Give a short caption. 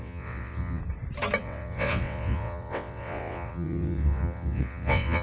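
A few sharp metallic clicks and clinks of a spanner on the nuts of a small diesel engine's tappet box, the last ones ringing, over a steady high chirr of crickets.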